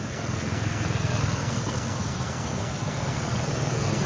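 Motor vehicle engine running on the road, a steady low hum with road noise that slowly grows louder.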